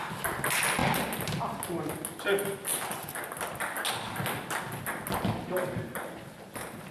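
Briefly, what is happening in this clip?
Table tennis ball clicking off the bats and the table in quick rallies.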